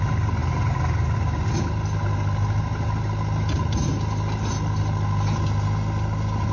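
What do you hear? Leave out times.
Diesel engines of a JCB backhoe loader and tractors running steadily while the backhoe digs and loads soil into a tractor trailer.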